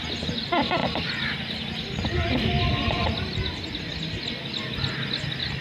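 Indian ringneck parrot making soft short calls and chatter, with a quick run of sharp clicks about a second in and faint chirps throughout.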